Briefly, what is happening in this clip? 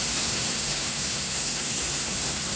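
220W CO2 laser cutting machine cutting MDF sheet.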